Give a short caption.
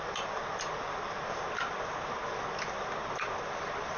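A person eating rice and curry with their fingers: about ten faint, irregular wet clicks and smacks of chewing, over a steady low hiss.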